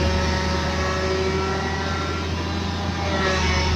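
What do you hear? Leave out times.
Hitachi hydraulic excavator's diesel engine running under load, a steady low drone with steady whining tones above it, as the machine pushes against an overturned excavator.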